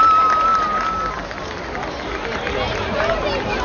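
Crowd of spectators chattering in an open square, many voices overlapping. A single long, steady high note, held over from before, stops about a second in.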